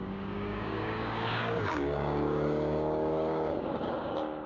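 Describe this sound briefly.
Lamborghini Urus twin-turbo V8 accelerating hard past, its note climbing and dropping back at each upshift, going by several times.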